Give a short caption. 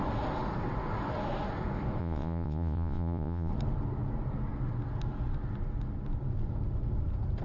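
Steady road and engine noise of a car driving, as picked up by a dashcam.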